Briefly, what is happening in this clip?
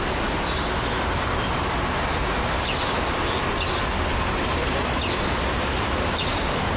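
Steady rumble of traffic on the elevated highway overhead, a continuous deep drone, with scattered faint high chirps over it.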